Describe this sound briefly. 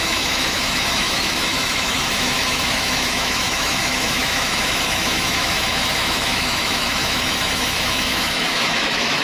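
Large band sawmill's blade cutting lengthwise through a teak log, a steady, noisy sawing sound.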